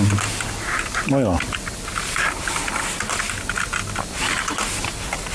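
Computer keyboard typing: a run of quick, irregular key clicks as code is edited. There are two brief voice sounds near the start.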